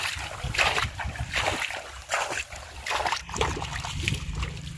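Water splashing and sloshing in a flooded maize field as a person works in the standing irrigation water and wades through the furrows, in irregular splashes. A low steady hum joins about three and a half seconds in.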